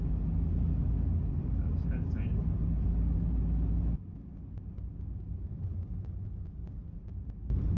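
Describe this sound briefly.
Ford Transit campervan driving on a snowy road, heard from inside the cab: a steady low rumble of engine and tyres.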